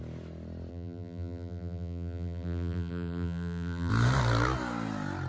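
A small dirt bike's engine accelerating, its pitch climbing as it comes closer and loudest about four seconds in as it passes, on the run-up to a jump ramp.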